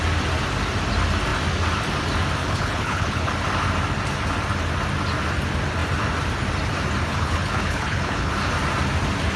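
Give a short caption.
Steady rain on a wet street with road traffic: an even hiss of rain and tyres over a constant low rumble of passing vehicles.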